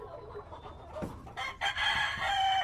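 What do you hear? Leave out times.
Flock of chickens clucking steadily.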